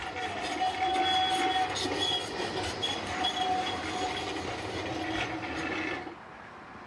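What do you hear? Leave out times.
Flexity 2 tram running past close by on street track.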